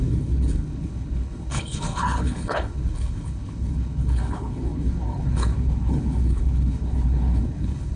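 Scattered light clicks and small scrapes of wooden puzzle pieces being handled and fitted together, with a sharper click a little under three seconds in, over a steady low hum.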